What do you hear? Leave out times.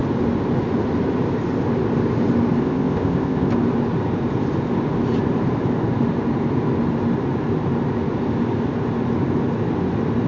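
Steady road and engine noise of a moving car, heard from inside the cabin, with a faint steady hum under it.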